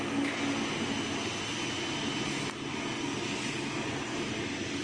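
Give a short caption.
Double-movement (3D) conical drum powder mixer running.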